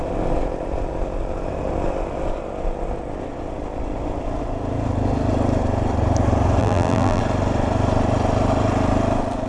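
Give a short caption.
Motorcycle engine running while riding, with wind noise over the microphone.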